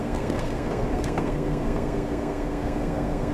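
Soft sipping of a drink through a plastic straw, over a steady low hum with a faint rumble and a few small ticks.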